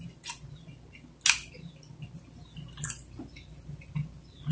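Close-miked mouth sounds of someone chewing pizza: a few sharp wet clicks and smacks about a second apart, with soft chewing between.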